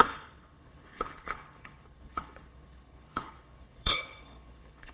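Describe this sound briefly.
Kitchen knife slicing through raw peeled butternut squash and knocking on a bamboo chopping board.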